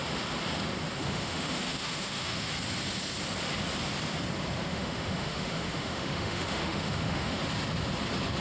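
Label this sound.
surf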